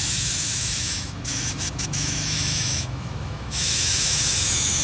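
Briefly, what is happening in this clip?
Air hissing through a Mazda Skyactiv PCV valve as it is blown into through a rubber hose, in two long blows, the first with a few brief breaks. The air passes freely in this direction, as it should through a working one-way valve.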